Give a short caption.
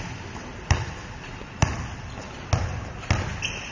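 Basketball being dribbled on a gym floor.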